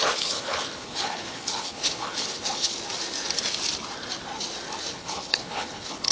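Two dogs playing over a stick on dry grass and fallen leaves: paws scuffling and leaves rustling in short, irregular scrapes.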